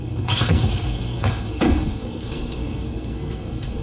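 A spatula knocks and scrapes against a nonstick frying pan while a chickpea pancake is flipped, with three sharp knocks in the first two seconds. Batter sizzles in the hot pan from about half a second in.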